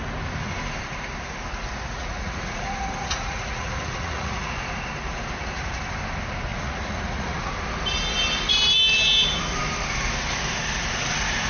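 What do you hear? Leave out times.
Steady low background rumble.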